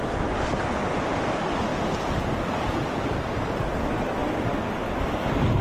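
Whitewater river rapids rushing steadily around an inflatable raft, with wind buffeting the microphone and a brief low gust near the end.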